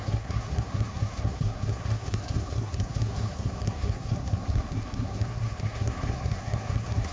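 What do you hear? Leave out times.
Vintage tractor engine running steadily under load with a rapid, even exhaust beat while pulling a multi-bottom plow through the soil.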